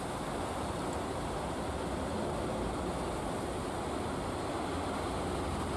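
Steady rush of sea surf breaking on the beach, with a low rumble beneath.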